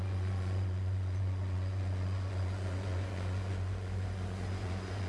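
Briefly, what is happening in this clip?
Caltrain MP36 diesel-electric locomotive running close by: a loud, steady low engine drone.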